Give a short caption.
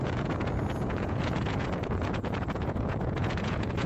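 Wind buffeting the microphone, loud and steady, with the rumble of a vehicle driving on a dirt road.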